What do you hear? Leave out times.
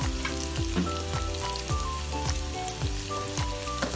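Chopped garlic and red onion sizzling in hot oil in a nonstick wok as they are sautéed, with a spatula stirring them and now and then clicking and scraping against the pan.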